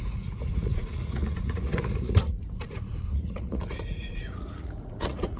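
Low rumble of wind buffeting the microphone, with a few scattered sharp clicks and knocks, the sharpest about two and a half seconds in.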